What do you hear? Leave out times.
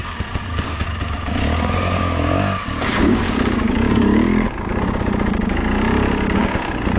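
Enduro dirt bike engine running under load, revving up and down as the throttle is worked.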